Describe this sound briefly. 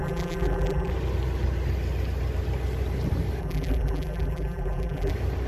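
Narrowboat engine running steadily, a constant low hum heard from aboard the moving boat.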